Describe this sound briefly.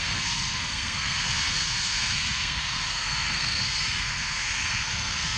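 Two-seat Mirage 2000 fighter's single SNECMA M53 turbofan running steadily on the ground: a continuous high jet whine over a low rumble.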